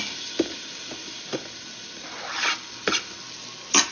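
Diced onions sizzling in hot olive oil in an Instant Pot's stainless steel inner pot on high sauté. The steady frying hiss is broken by several sharp taps and scrapes as the onions are scraped in off a knife.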